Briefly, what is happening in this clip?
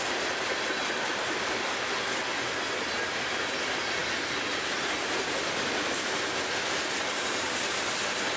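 Loaded covered hopper cars of a freight grain train rolling past close by: a steady run of steel wheels on rail clicking over the joints.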